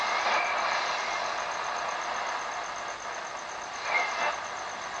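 Static and hiss from a Sonatec PRI-037U portable multiband radio as its tuning knob is turned across the AM band, with brief whistles and snatches of station signal breaking through, the clearest just under four seconds in. The noisy, broken sound is the sign of poor AM reception.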